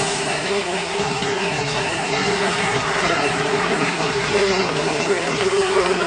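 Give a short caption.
Wood door CNC sizing machine and its auto-loading line running.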